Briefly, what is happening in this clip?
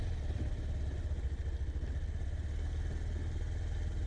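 Motor vehicle engine running steadily on the move: a constant low drone with road noise.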